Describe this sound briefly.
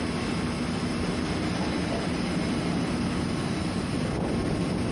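A train running past with a steady rolling noise. Wind buffets the microphone throughout.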